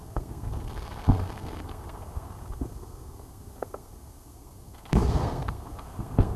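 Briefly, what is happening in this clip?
Aerial firework shells bursting.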